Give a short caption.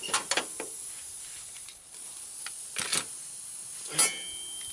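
Scattered metallic clicks and clinks of a steel mower blade and its bolt being handled and fitted onto the blade spindle under a mower deck.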